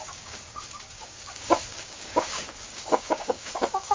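Chickens clucking: a few short, sharp clucks spaced apart, then a quicker run of them in the last second.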